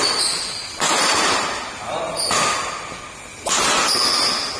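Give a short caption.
Badminton rackets hitting a shuttlecock back and forth in a doubles rally.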